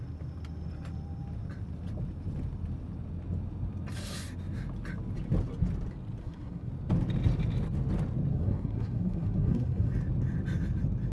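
Road noise inside a moving car: a steady low rumble that grows a little louder near the middle, with a few short hissing noises over it.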